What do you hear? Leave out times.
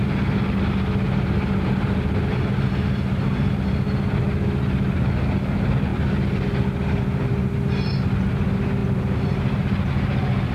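Diesel locomotives hauling a train, their engines a steady low drone with a constant hum over the rumble of the train.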